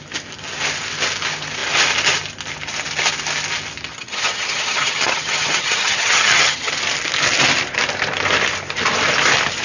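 Plastic packaging crinkling and rustling in uneven bursts as folded fabric items are pushed back into their bags and handled.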